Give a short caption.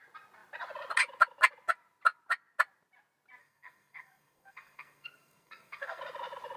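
Wild turkeys calling.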